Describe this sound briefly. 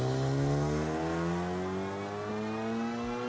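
Honda Civic Type R's K20C1 turbocharged 2.0-litre four-cylinder at full throttle on a chassis dyno, its pitch rising steadily as it revs through a power pull on about 27 psi of boost.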